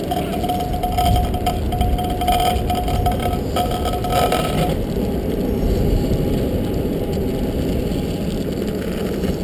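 Scooter wheels rolling on asphalt, a steady low rumble. A thin steady whine rides over it and stops about five seconds in.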